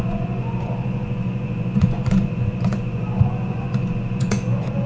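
Several scattered clicks of a computer mouse and keyboard over a steady low electrical hum.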